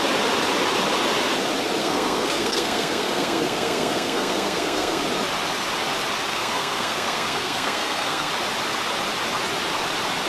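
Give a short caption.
A steady rushing noise like running water.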